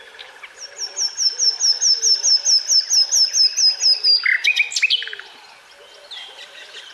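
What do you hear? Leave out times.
Common nightingale singing in separate phrases with pauses between: a falling series of clear whistled notes, loud rattling bursts, and a long, fast, high trill. Fainter, lower repeated calls run in the background.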